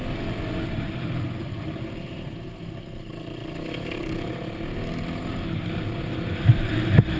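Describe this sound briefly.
Yamaha WR250 dirt bike engine running steadily under way on a dirt single-track.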